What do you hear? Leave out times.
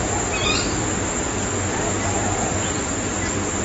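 Steady high-pitched insect chorus, like crickets.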